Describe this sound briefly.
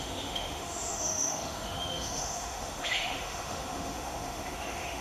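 Wild birds calling over a steady insect chorus: a continuous high insect trill and hum.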